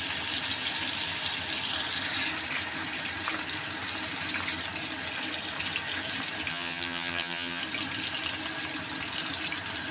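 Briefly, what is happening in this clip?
Flour-coated meat slices sizzling steadily as they shallow-fry in a little oil in a stainless steel wok over low heat.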